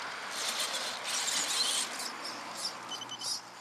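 Radio-controlled rock crawler working on a boulder: a steady whir from its small electric motor and gears, with a louder rush of scraping and clattering from about half a second to two seconds in as it comes back down off the rock, then lighter ticks and squeaks.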